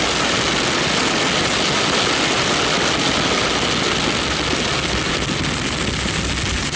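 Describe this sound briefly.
Steady rush of wind over an action camera mounted outside a BMW 1M lapping a racetrack, with the low drone of the car's twin-turbo straight-six underneath.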